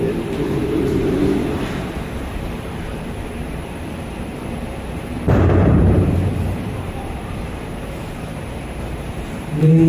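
A single sudden loud thump on the lectern microphone, carried over the church sound system and dying away over about a second, as the microphone is handled or knocked.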